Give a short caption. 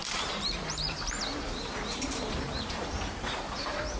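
Small birds chirping: repeated short, arched high-pitched notes.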